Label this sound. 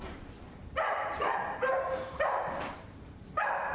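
dog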